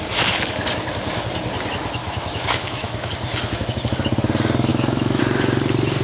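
A small engine running with a rapid, even low pulsing, growing louder from about four seconds in.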